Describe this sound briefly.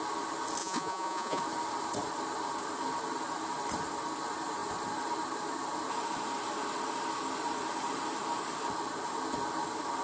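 Steady blower noise of a hot-air rework station running, with a constant hum. Over it come a few scattered small clicks and scratches of a metal pick scraping glass shards and glue off a smartphone's back.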